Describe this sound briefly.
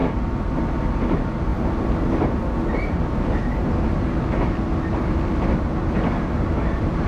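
A JR 115 series electric train heard from inside the carriage, running at speed with a steady rumble of wheels on rail. The wheels clack over rail joints now and then.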